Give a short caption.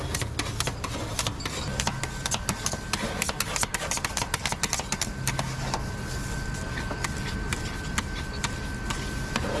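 Metal spatulas chopping and scraping on a rolled-ice-cream steel cold plate, many quick irregular clicks and scrapes, over a steady low hum.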